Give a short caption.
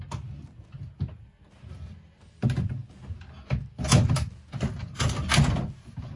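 An IKEA Malm chest drawer being slid in and out along its runners, its plastic roller wheels rumbling on the rails, with wooden knocks and thuds as it catches and is pushed home. A few light knocks come first.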